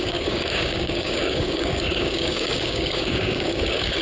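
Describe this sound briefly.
Mountain bike rolling over a rough gravel track: the tyres crunch on loose stones and the bike rattles and clicks over the bumps.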